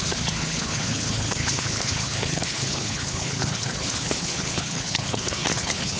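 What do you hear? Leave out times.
Rain falling steadily on forest leaves and branches, a dense pattering of many small drop hits.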